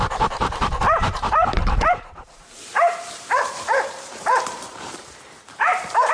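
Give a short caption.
West Siberian laika panting hard and fast right at the collar-mounted camera.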